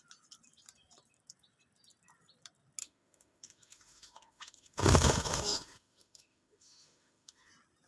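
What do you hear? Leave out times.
House crows feeding at bowls and scraps on concrete: scattered pecks and crunches.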